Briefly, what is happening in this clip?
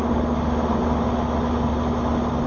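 Rooftop packaged air-conditioning unit starting up with both cooling stages jumpered on at the control board.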